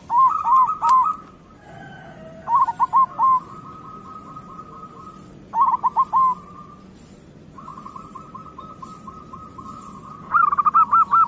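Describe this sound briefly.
Zebra dove (perkutut) cooing over and over.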